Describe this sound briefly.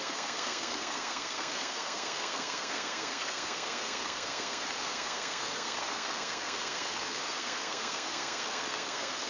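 Steady rush of a waterfall.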